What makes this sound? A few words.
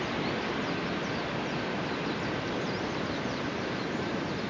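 rain and river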